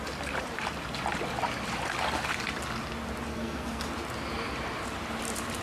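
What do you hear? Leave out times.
A person wading through shallow pond water, with small sloshing splashes.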